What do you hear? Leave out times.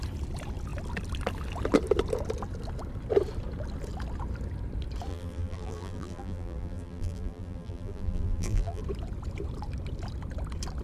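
Shallow seawater sloshing and trickling around a wading angler, over a steady low rumble, with a few sharp clicks.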